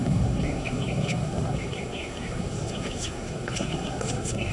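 Outdoor tennis-court ambience: a steady low rumble with small bird chirps in the first half, and a single sharp knock of a tennis ball near the end.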